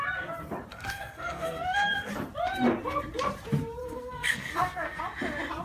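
Several people letting out high-pitched shrieks and squeals of excitement, in many short rising-and-falling cries that start suddenly and overlap throughout.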